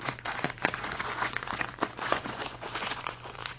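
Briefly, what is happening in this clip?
Plastic poly shipping mailer being worked open by hand: the bag crinkling and rustling in irregular bursts as its packing tape is peeled back, with a few sharper crackles along the way.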